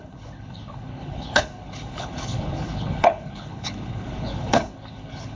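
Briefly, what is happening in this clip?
Meat cleaver chopping raw chicken on a thick round wooden chopping block.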